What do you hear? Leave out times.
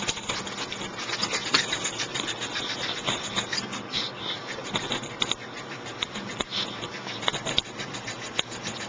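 A Pomeranian's claws and paws scratching and pattering: a long, irregular run of small clicks and scrabbles.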